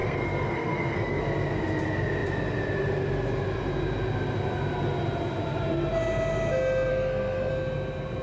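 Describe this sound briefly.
Inside a Singapore Circle Line C830 (Alstom Metropolis) metro car at speed: steady running noise with a high electric traction-motor whine.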